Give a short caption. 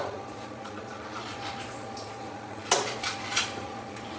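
A steel-tip dart striking a bristle dartboard, among a handful of other sharp clinks and knocks in the room.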